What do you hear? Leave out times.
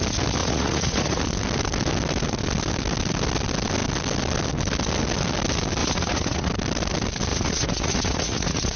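Steady wind rush over a helmet-mounted camera at road speed, with a 2019 Suzuki V-Strom 650's V-twin engine running underneath at a steady cruise.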